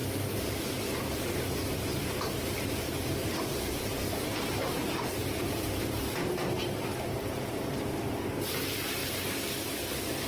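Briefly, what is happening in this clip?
A metal ladle stirs and scrapes through food frying and sizzling in a steel wok over a burner, with a steady low hum underneath. Occasional clanks and scrapes of the ladle stand out. Late on the hiss grows suddenly louder and higher as liquid goes into the hot wok.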